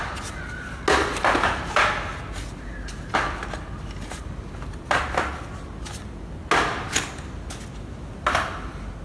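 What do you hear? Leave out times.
Hard plastic power-tool gear, battery chargers and cordless drills, being picked up and set down.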